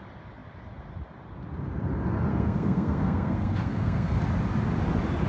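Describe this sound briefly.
Mitsubishi automated people mover train running past on its elevated guideway.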